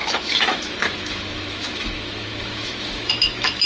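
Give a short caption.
Dogs eating from food bowls: irregular clinks and knocks of a bowl being licked and nudged, some with a brief high ring, mixed with chewing and licking.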